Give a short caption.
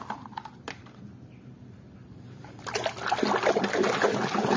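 Hand swishing a muddy plastic toy through a tub of water, sloshing and splashing.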